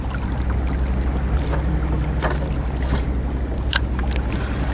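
Steady low rumble of wind and water around a small fishing boat, with a few short sharp ticks, the sharpest about four seconds in.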